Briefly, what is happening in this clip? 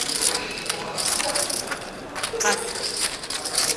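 Poker chips clicking and rattling as players handle them at the table: an irregular run of small, sharp clicks, with faint table chatter.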